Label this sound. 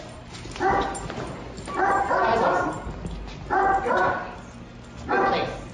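dog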